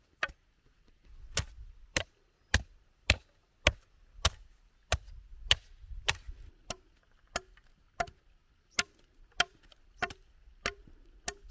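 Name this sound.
machete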